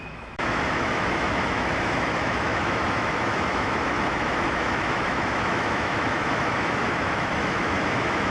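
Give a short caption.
Loud, steady rushing noise with no tone in it.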